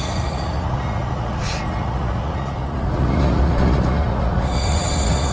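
Budd RDC rail diesel car heard from its cab, its original diesel engines running as the car moves along the track, with brief high-pitched wheel squeals from the rails. The engine sound grows louder about three seconds in.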